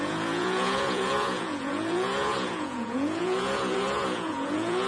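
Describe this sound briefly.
Mercedes-Benz OM606 diesel straight-six revving hard during a burnout.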